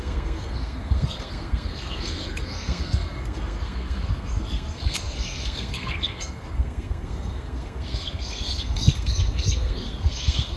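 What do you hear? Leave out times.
Wild birds calling in the park.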